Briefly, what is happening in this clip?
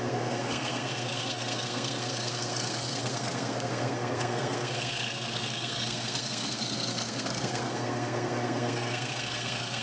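Homemade wood lathe running with a steady hum while a turning tool cuts into a spinning bowl of green wood.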